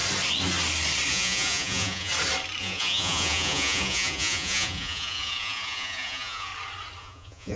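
Makita angle grinder grinding rust and old coating off the rim of a metal bathtub's drain opening, taking it down to clean metal before the drain is rebuilt. The grinding stops about four and a half seconds in and the motor winds down.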